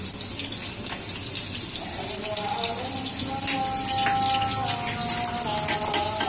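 Green chillies frying in hot oil in a kadai: a steady sizzling hiss dotted with many small crackles and pops.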